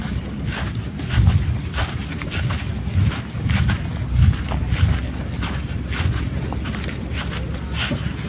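Footsteps of a yoked pair of young bull calves and the people walking with them on grassy ground: soft, irregular steps. A few low rumbles on the microphone come in along the way.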